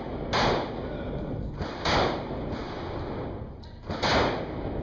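Handgun shots in an indoor range: one right at the start, then three more about one and a half to two seconds apart. Each shot is loud and echoes off the concrete walls.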